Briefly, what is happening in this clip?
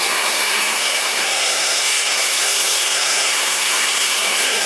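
Handheld hairdryer running steadily on a low setting.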